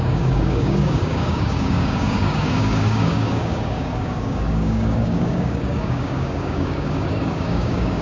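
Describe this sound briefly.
Busy city street ambience: a steady rumble of road traffic mixed with the general noise of a crowd of pedestrians.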